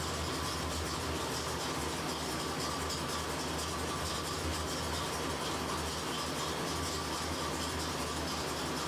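1985 Corvette's 5.7-litre tuned-port-injected V8 idling steadily, with a steady hum and a constant whirring tone over it.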